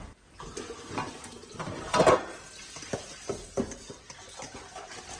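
Cooking pot and utensils knocking and scraping at the stove, with one louder clatter about one and a half seconds in, over a steady hiss from a pot cooking on the burner.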